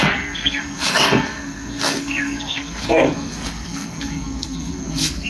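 Long wooden sticks knocking and scraping as they drag cut fodder grass, in short irregular knocks, with small birds chirping in the background.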